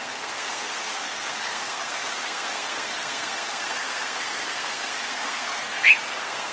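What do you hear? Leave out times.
A stream running steadily over stones.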